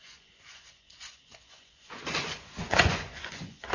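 Cardboard booster box and foil booster packs being handled. After about two seconds of quiet come rustling and scraping, with a sharp knock near the end.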